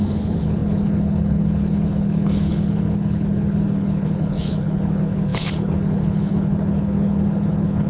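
A 2010 Nova Bus LFS city bus under way, heard from inside the passenger cabin: a steady engine and road drone with a strong low hum. A few short clicks or rattles come through, the sharpest about five and a half seconds in.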